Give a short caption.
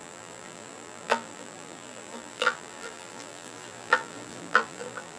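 Four sharp clicks at uneven spacing, with a few fainter ticks, from hand work on a Briggs & Stratton small-engine carburetor as the old plastic primer bulb is worked out.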